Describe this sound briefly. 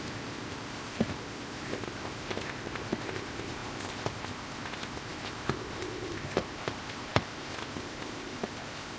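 Steady rain falling, with individual drops landing as sharp ticks at irregular moments throughout.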